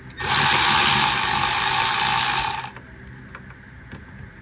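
Cordless ratchet running for about two and a half seconds and then stopping, spinning out the last 10 mm bolt that holds the side mirror.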